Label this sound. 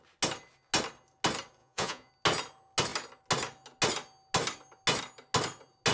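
hammer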